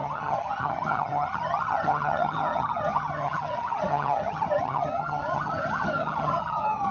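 Fire engine sirens sounding together: a fast yelp warbling up and down about four times a second over a slower wail that rises and falls over several seconds.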